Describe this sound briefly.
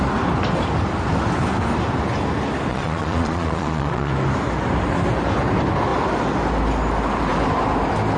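Diesel engine of a mobile crane running steadily at a construction site.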